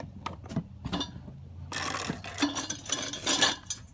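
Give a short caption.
Unboxing a Sun Joe electric tiller: cardboard rustling and scraping, with repeated knocks and clinks as the metal handle tubes and the tiller body are lifted out of the box and set down on concrete.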